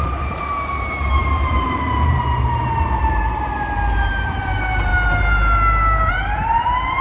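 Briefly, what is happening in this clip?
Fire department battalion chief's SUV siren wailing.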